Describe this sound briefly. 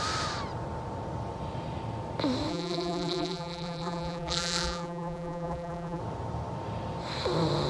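Pug snoring in its sleep.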